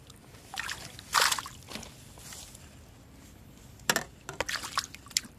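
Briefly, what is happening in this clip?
Water splashing and sloshing in short bursts, in three clusters.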